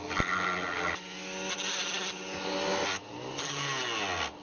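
Dremel rotary tool with a sanding drum grinding away hard plastic on a toy excavator's bucket linkage, in passes of about a second with short breaks; its motor whine dips and recovers between passes.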